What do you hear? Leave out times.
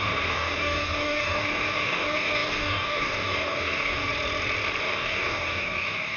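Go-kart engine running at racing speed, heard from the driver's helmet camera, its pitch rising and falling as the kart accelerates and slows through the corners.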